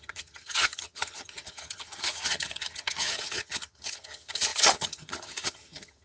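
Plastic-foil wrapper of a Match Attax trading-card pack being torn open and crumpled by hand: a run of crinkling, tearing rustles, some louder than others, that die away near the end.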